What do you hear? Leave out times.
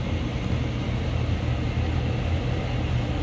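Aquarium filter running: a steady low hum with a soft even hiss, unchanging throughout.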